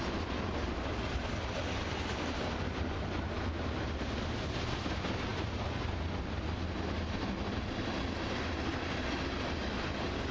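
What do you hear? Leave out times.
Freight train's tank cars and autorack cars rolling past: steady steel-wheel-on-rail noise, heavy in the low end.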